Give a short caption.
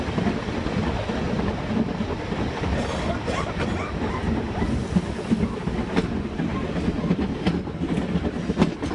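Metre-gauge electric train running along the track, heard from inside its rear cab: a steady rumble of wheels on rail with scattered sharp clicks.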